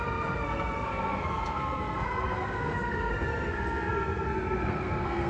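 FDNY fire truck's siren wailing, a held tone that slowly falls in pitch, over a steady low rumble of street traffic.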